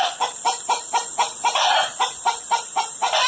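Chickens clucking in a fast, even rhythm, about four or five clucks a second, with a louder drawn-out cackle breaking in three times.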